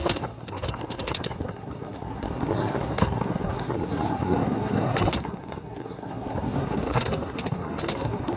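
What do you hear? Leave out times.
Wind buffeting the microphone of a bicycle-mounted camera while riding, mixed with tyre noise on the road.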